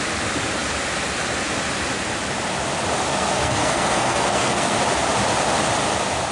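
Stream water rushing steadily over small rocky cascades, growing louder about three seconds in, then fading out quickly near the end.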